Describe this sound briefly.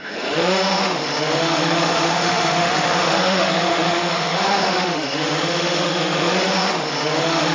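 Quadcopter drone motors and propellers whining.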